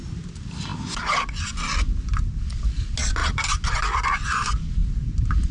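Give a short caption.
Gear being handled.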